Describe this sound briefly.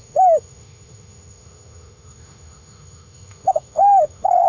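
Spotted dove cooing.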